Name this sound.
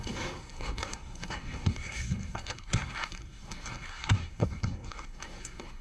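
tool strikes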